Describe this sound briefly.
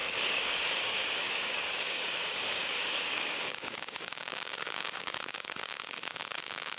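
Phantom Fireworks New York Harbor Fountain, a ground fountain firework, burning with a steady hissing, crackling spray of sparks.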